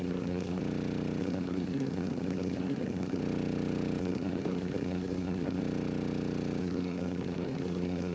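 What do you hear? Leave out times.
MAXPEEDINGRODS MXR5500 inverter generator's engine running steadily under heavy load.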